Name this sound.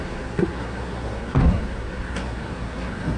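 truck door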